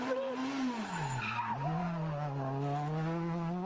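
Renault Clio rally car's engine at high revs, dropping sharply as it slows for a bend about a second in, then revving up steadily as it accelerates away.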